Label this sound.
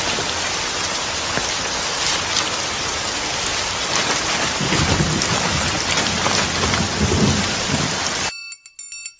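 rain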